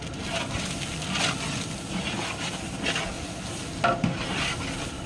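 A spoon or ladle stirring and scraping chilli powder and turmeric through onions frying in oil in a pot, with the oil sizzling; a short ringing knock of the spoon against the pot about four seconds in.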